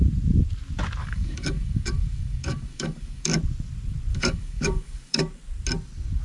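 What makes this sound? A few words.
clicks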